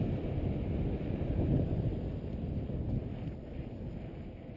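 Wind rumbling on a helmet-mounted camera's microphone as a mountain bike rolls along a paved street, dying away gradually.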